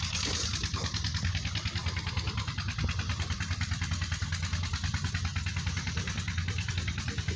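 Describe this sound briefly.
Stationary diesel engine running steadily.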